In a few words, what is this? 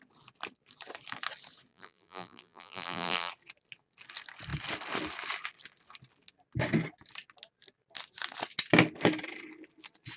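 card pack wrapper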